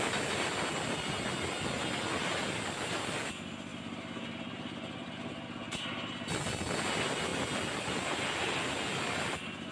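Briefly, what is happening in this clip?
A large engine-driven circular saw on a mobile sawmill ripping sengon boards into rafters and battens.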